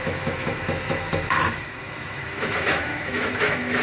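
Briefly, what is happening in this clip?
Black ladle stirring a thick mung bean soup in a stainless-steel pot.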